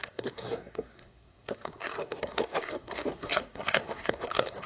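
Plastic spoon stirring thickening slime in a plastic tub: a quick, uneven run of clicks and scrapes against the tub, with a short lull about a second in. The glue mix is being worked with a Tide laundry-detergent activator as it starts to form.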